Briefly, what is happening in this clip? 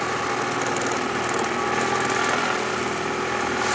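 Small outboard motor running steadily at cruising speed, with water rushing past the hull.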